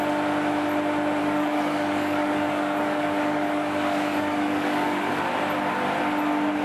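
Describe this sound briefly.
Electric-motor-driven hammer mill and its blower running steadily under load while grinding corn straw: a constant loud hum with a steady whine over a dense rushing noise.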